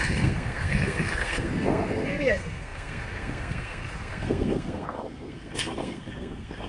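Wind noise on the microphone over water splashing as a cast net is hauled in by hand and gathered from shallow river water. A brief voice is heard about two seconds in.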